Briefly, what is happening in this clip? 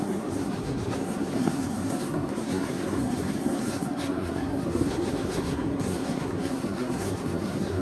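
Marker pen writing on a writing board: faint, irregular strokes over a steady background hum.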